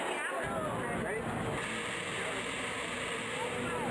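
Indistinct voices of people talking over a steady, noisy background rumble; the mix shifts about two seconds in.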